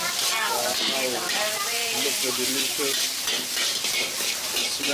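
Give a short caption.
A metal spatula scraping and clanking over and over against a wok as noodles are stir-fried, with steady sizzling of the food in the hot pan.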